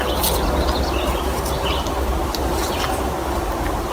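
Footsteps on a dirt woodland trail, a scatter of light crunches and taps, over a low steady rumble, with a few brief bird chirps in the background.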